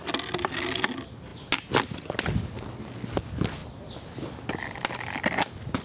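Irregular knocks, clacks and scraping rustle of hard objects being handled or bumped, loudest about one and a half and two seconds in.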